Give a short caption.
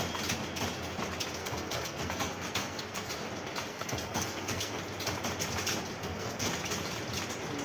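Many computer keyboards typed on at once: a dense, steady clatter of key clicks.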